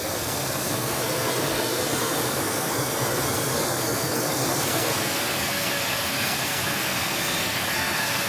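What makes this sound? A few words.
jet engine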